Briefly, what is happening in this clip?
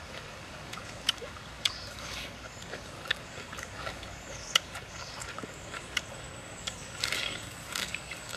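Close-up eating sounds of grilled shrimp.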